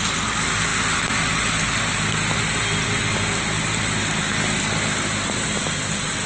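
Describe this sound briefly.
Dry bamboo leaf litter crackling and snapping as wild mushrooms are pulled up and handled.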